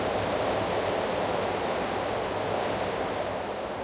Wind medium to strong gusts in remote countryside (France)
Low mountain wind in secluded location in South of France at night, gusts of wind, almost no other noise, quite clean. A few drops of rain lightly audible.
Recorded with Tascam DR-40 internal microphones
mountain, windy, wind-howling, wind, howling, gusts